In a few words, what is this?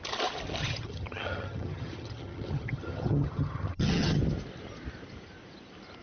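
aerosol spray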